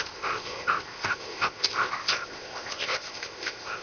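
A dog panting, a quick, even run of short breaths, with a few sharp clicks among them.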